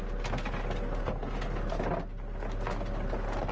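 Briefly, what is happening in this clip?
Tracked excavator crawling slowly onto a wooden trailer deck: a steady engine hum under many sharp cracks and creaks as the steel tracks bear down on the timber planks. The machine is passing its cam-over point and settling onto the trailer.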